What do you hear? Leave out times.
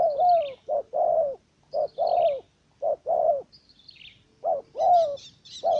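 Spotted doves cooing over and over in short clusters of coos.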